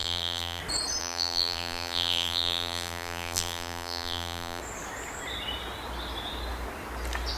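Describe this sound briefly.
Songbirds singing and chirping in many short phrases over a steady faint background hiss and low rumble.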